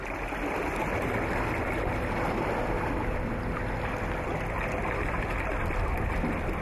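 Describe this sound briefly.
Steady open-air sound of water and wind.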